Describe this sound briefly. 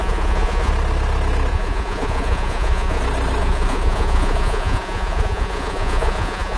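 A tractor's diesel engine running steadily at low revs.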